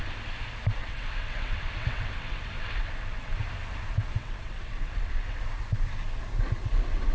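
Wind buffeting the microphone of a skier moving downhill, an uneven low rumble with irregular thumps, over a steady hiss of skis sliding on groomed snow.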